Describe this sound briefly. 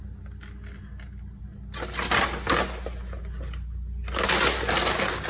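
Paper and plastic packaging crinkling and rustling as a new water pump's packing and instruction sheet are handled, with a few light knocks.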